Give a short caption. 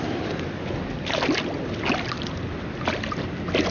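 A hooked smallmouth bass splashing at the water's surface in a few short bursts as it is played in to the bank, over wind noise on the microphone.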